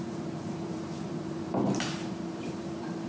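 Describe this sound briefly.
A wooden rolling pin set down on a worktable.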